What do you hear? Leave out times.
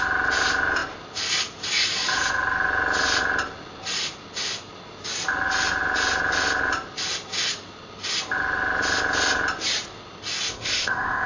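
Dual-action airbrush spraying acrylic paint in short hissing bursts, many in quick succession.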